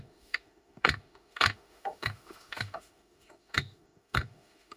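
A series of sharp knocks at an uneven pace, about ten in all, the loudest a little over a second in.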